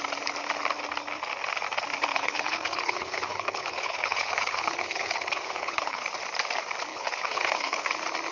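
Plastic toy dump truck loaded with soil being pushed over gritty dirt, its wheels rolling and grinding in a steady crackling rattle. A low wavering tone rises and falls several times over it.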